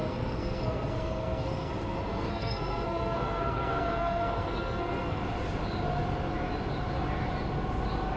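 Kawasaki-Nippon Sharyo C751B metro train heard from inside the car: the whine of its IGBT-VVVF traction inverter and motors slowly rises in pitch as the train gathers speed. A steady rumble of wheels on rail runs underneath.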